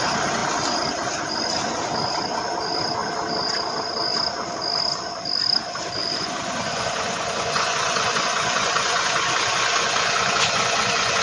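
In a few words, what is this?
truck engine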